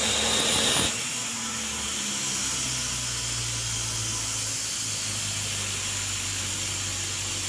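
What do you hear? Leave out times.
Water gushing out of a broken sewer service pipe and splashing into the flooded excavation, a steady hiss. The line is being flushed with a hose to clear a blockage of hardened grease and waste.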